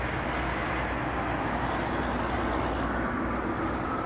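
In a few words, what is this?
traffic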